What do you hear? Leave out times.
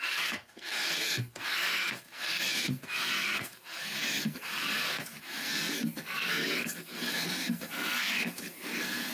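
Hand-operated stand-up air pump inflating a balloon through its hose.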